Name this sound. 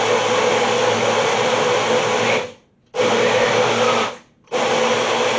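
blender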